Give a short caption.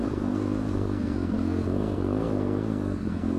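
Yamaha Warrior 350 quad's single-cylinder four-stroke engine running through a custom Rossier exhaust, loud and steady, its pitch rising and falling again and again as the rider throttles up and eases off on a dirt trail.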